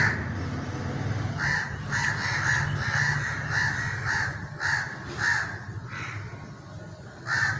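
Crows cawing repeatedly, short harsh calls coming every half second or so, with a brief lull shortly before the end.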